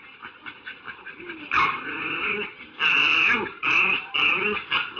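A dog making a series of short, pitched vocal sounds that bend up and down, with several loud ones in quick succession about three seconds in.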